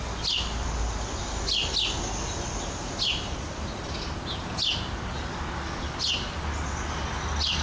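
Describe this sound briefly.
Birds calling.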